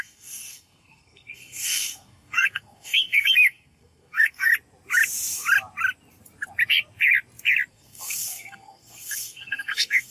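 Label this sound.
bulbul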